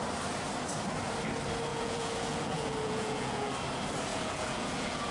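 Hiroshima Electric Railway streetcar running slowly, heard from inside the car: a steady rumble of wheels on rails, a faint held tone about one and a half seconds in that lasts about two seconds, and a few knocks, the loudest near the end.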